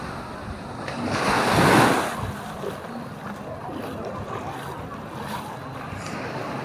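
Sea waves on a beach: one wave swells and breaks about two seconds in, then a steady wash of surf.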